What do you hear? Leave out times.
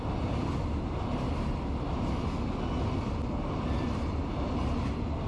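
Freight train of flat wagons loaded with long rails passing through a station, its wheels running over the track with a steady heavy rumble and evenly repeated clacks.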